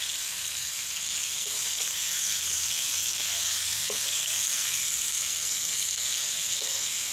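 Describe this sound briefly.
Flour-coated chicken pieces deep-frying in hot oil, a steady high sizzle.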